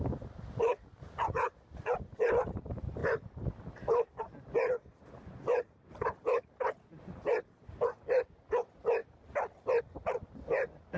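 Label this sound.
dog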